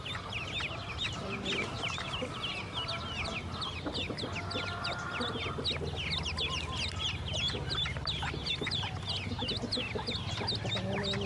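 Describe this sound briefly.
Ducklings peeping continuously: many short, high, down-slurred peeps in quick overlapping succession.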